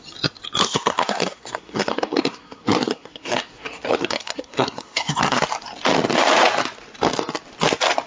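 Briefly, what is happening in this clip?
Hard, clear ice chunks being bitten and crunched between the teeth.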